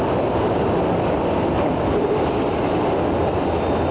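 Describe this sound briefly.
Autorack freight cars rolling past: a loud, steady rumble of steel wheels on rail.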